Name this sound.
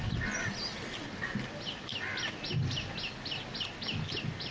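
crow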